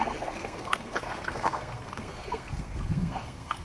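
Kayak paddle strokes in slow river water: the blade dipping and splashing, with irregular small drips and ticks.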